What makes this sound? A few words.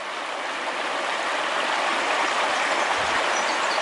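stream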